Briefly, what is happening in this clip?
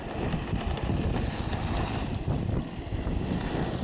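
Homemade electric go-kart on the move.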